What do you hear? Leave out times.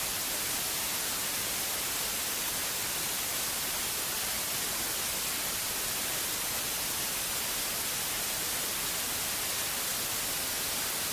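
Loud, steady hiss like radio static or white noise, strongest in the high end.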